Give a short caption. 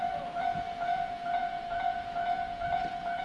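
Railway level-crossing warning bell ringing continuously in a rapid, even repeat, with a low rumble underneath.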